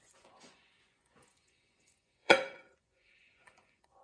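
A single sharp knock of cookware about two and a half seconds in, dying away with a brief ring, as a frying pan is brought to a serving plate. Otherwise quiet, with only faint handling sounds.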